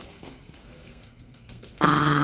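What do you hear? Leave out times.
A chihuahua's claws click and skitter irregularly on a hardwood floor as it runs about.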